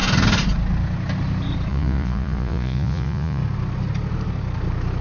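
Toyota Land Cruiser HDJ80's 1HD-T 4.2-litre turbo-diesel straight-six running steadily at low revs as the truck crawls through deep ruts, with a brief rush of noise in the first half second.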